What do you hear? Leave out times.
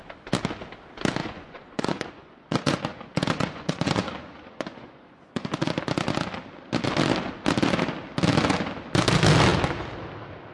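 Aerial fireworks display: a lone bang.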